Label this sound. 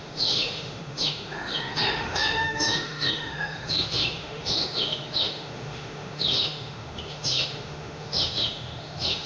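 bird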